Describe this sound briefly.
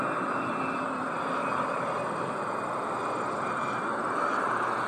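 Jet airliner engines running as the aircraft passes: a steady rushing noise with faint whining tones that slowly slide in pitch.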